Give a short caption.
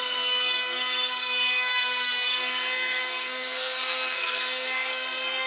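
Stationary jointer running while a wooden board is fed across its cutterhead: a steady machine whine over the hiss of wood being planed.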